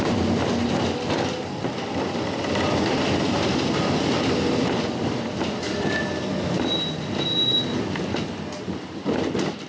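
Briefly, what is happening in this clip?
Budapest line 2 tram running, heard from inside the car: a steady rumble of steel wheels on rails with faint drawn-out wheel squeal at times.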